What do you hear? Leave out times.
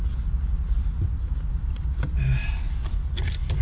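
Leather shifter boot and its plastic trim surround being fitted back down over the shift lever.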